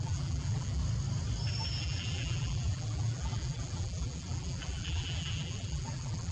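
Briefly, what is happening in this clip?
Outdoor insect ambience.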